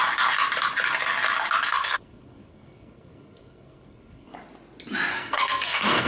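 A spoon clinks rapidly against a glass as powdered greens are stirred into water by hand. The clinking cuts off suddenly about one and a half seconds in and starts again about a second before the end.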